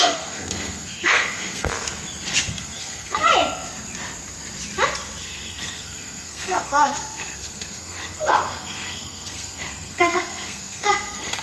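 Short, scattered bursts of voices, children's talk and calls, each falling in pitch, coming every second or two over a quiet background.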